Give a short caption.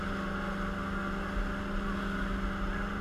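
Wake boat's inboard engine droning steadily, with the rush of the breaking wake close by and wind rumbling on the microphone.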